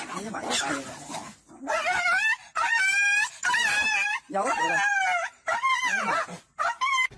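Small dogs whining and yowling in about six drawn-out, wavering calls, each under a second long, that bend up and down in pitch. The calls follow a short stretch of clatter and knocks.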